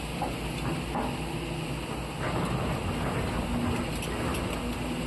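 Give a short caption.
Wheel loader's diesel engine running steadily as the machine drives across the quarry floor.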